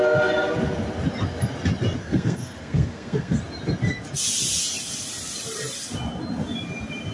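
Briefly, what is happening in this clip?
NJ Transit passenger train pulling into a station.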